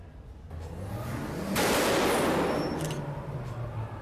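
A car engine running with a low note, then revved hard about two seconds in: a loud exhaust roar that holds for about two seconds and drops back, echoing in a concrete parking garage.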